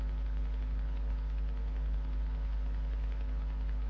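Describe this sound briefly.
Steady electrical mains hum with a strong low drone and several fixed higher tones above it, over a faint static hiss.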